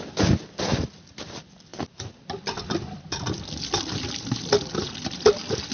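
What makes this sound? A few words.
running water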